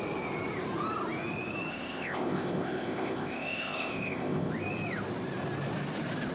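A Bolliger & Mabillard steel looping coaster's train running through its inversions, a steady rumble of wheels on the steel track. Over it come several short, high, rising-and-falling screams from the riders.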